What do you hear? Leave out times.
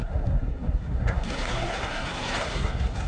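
Tracked hydraulic excavator's diesel engine running with a steady low hum while it tears into a building.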